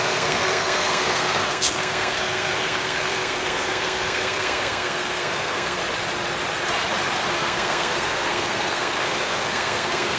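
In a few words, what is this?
shower jets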